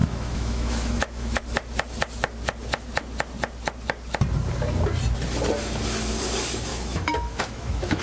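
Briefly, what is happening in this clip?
Kitchen prep sounds over a steady low hum.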